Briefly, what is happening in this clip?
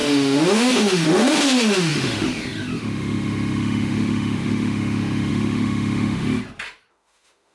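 Triumph Street Triple's inline-three engine, breathing through homemade stainless steel exhaust cans with their baffles removed.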